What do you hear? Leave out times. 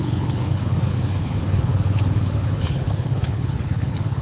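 Steady low motor rumble.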